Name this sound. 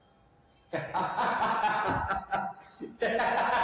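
censor bleep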